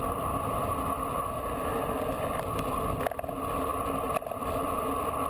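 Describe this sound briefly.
Steady rush of wind on the microphone of a bike-mounted camera during a fast bicycle descent.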